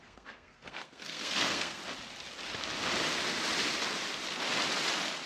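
Large polyethylene plastic sheet crinkling and rustling as it is pulled and unfolded, starting about a second in and going on steadily.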